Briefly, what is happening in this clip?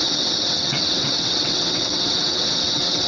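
Steady high-pitched chorus of night insects.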